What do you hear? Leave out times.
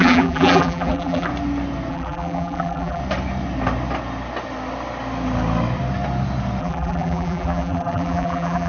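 Yanmar B50W wheeled excavator's diesel engine running steadily under hydraulic load while it digs and loads soil. Loud knocks come at intervals.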